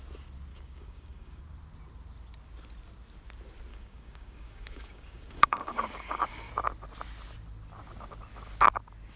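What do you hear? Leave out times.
Handling sounds of a perch being lifted from a landing net and unhooked.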